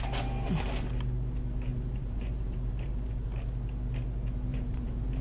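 Steady low electrical hum and microphone hiss, with scattered faint clicks from a computer mouse as pen-tool anchor points are placed.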